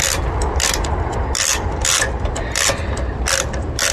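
Socket ratchet wrench loosening a 10 mm nut. The pawl clicks in short bursts on each back-swing, about seven strokes at an uneven pace.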